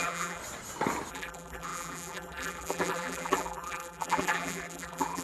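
Tennis rally on a clay court: racquets strike the ball about once a second, some strikes with a short grunt from a player.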